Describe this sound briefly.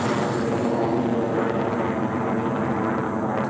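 F-35 Lightning II's Pratt & Whitney F135 jet engine noise as the fighter flies over.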